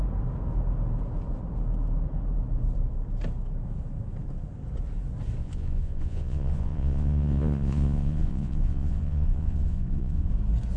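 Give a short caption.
Ford Ranger pickup driving, heard from the driver's seat: the engine runs under load over a steady tyre and road rumble.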